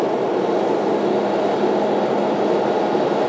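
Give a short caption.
Steady drone of an airliner's jet engines and rushing airflow, heard from inside the passenger cabin in flight.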